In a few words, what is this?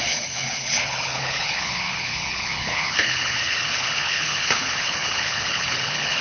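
cutting torch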